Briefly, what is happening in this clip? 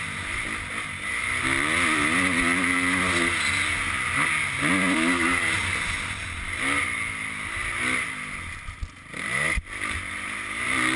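Honda CRF450 four-stroke single-cylinder motocross engine revving hard and backing off again and again as the bike is ridden, its pitch climbing through each throttle run, with wind rushing on the helmet-mounted camera.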